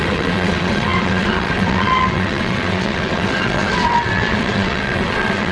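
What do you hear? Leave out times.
Freight train of covered hopper cars rolling slowly past, with a steady rumble and rattle of steel wheels on the rails.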